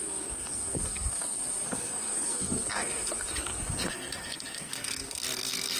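Steady high-pitched buzz of insects, with a few faint knocks and clicks from hands working fishing tackle and bait; the buzz stops about four seconds in.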